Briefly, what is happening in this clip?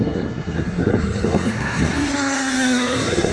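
Kingtech K-30TP model turboprop engine turning a two-blade propeller on a radio-controlled plane flying past.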